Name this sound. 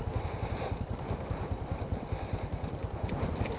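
motorcycle engine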